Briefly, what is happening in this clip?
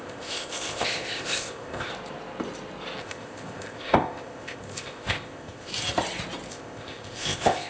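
A kitchen knife slicing through a raw pork neck on an end-grain wooden cutting board, with irregular knocks of the blade and meat on the board, a few of them sharper than the rest.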